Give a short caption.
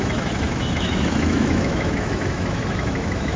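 Steady low rumble of street traffic, with an engine running.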